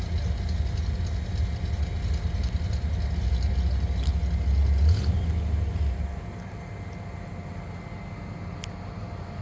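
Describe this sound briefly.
Yellow C3 Corvette's V8 exhaust rumbling low at idle as the car rolls slowly by.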